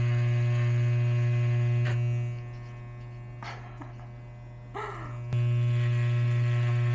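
Electric hair clipper buzzing steadily as it cuts through a pigtail of long hair. The buzz falls away about two and a half seconds in, then comes back loud with a sharp click about five and a half seconds in.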